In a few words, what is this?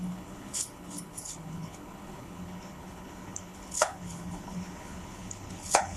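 knife chopping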